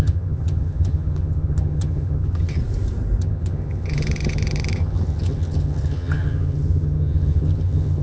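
A car driving, with a steady low road and engine rumble heard from inside the cabin. A brief high-pitched tone sounds for about a second midway.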